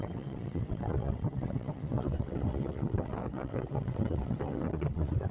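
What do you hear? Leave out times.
Single-cylinder Honda CG 150 Fan motorcycle engine running steadily at cruising speed, mixed with the rush of wind over the bike.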